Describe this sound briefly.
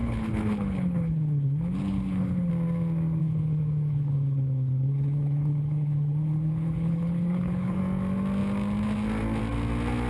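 Onboard sound of a Xenon kit race car's engine under racing load.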